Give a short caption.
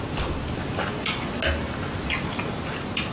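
Close-up eating sounds of ramen: sharp clicks and mouth smacks from a wooden spoon and chopsticks working in the pan, with sipping of broth and slurping of noodles.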